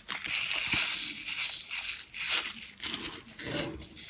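Small plastic bags of diamond-painting drills crinkling and rustling in irregular bursts as they are handled.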